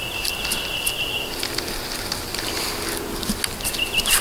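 Baitcasting reel: a thin steady whir as line is wound in, a few small clicks and one sharp click, then the spool whirring and ticking as a lure is cast near the end.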